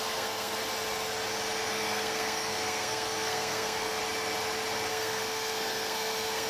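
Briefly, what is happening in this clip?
Corded electric drill switched on and running steadily, spinning a kite-string spool clamped in its chuck to wind string onto it: a constant motor whir with a high fan hiss.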